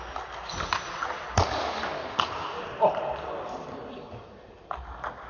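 Table tennis rally: the celluloid-type ball clicking sharply off the bats and the table, a tap roughly every half second to a second, with a pause in the middle of the run of hits.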